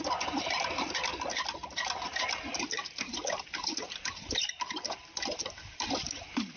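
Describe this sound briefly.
Water poured from a plastic bottle into a centrifugal water pump to prime it, gurgling and splashing with many irregular small clicks.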